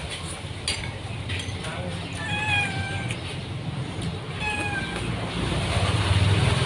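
Two short, slightly falling meow-like animal calls, about two seconds apart, with a sharp click about half a second in.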